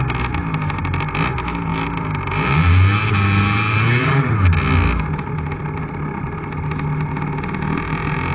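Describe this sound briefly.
50cc two-stroke motorcycle engine under way.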